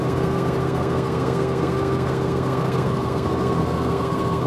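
Helicopter heard from inside its cabin in flight: engine and rotor running with a steady, loud hum of several even tones over a rushing noise.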